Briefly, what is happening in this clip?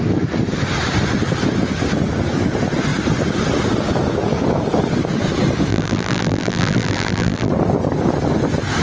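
Wind buffeting the phone's microphone in a steady low rumble, over the continuous wash of small sea waves breaking and running up a sandy beach.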